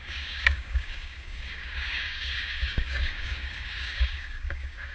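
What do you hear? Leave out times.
Skis hissing over snow on a downhill run, the hiss swelling and fading, with wind buffeting the microphone in a steady low rumble and a couple of sharp clicks.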